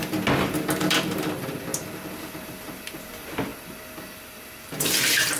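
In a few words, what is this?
water tap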